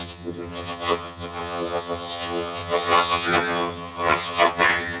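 Unboxing handling noise: a sheet of packing paper rustling as it is lifted off a plastic tray, with small irregular clicks and taps of plastic and cardboard, one sharper tap near the end.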